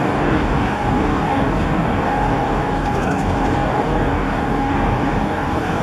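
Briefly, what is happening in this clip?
Steady low rumble and hum of a large bulk carrier's engines and machinery as it moves slowly into port at close range.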